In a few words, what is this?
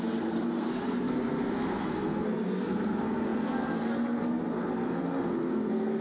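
race cars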